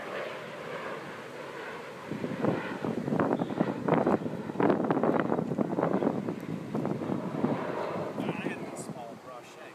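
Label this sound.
vehicle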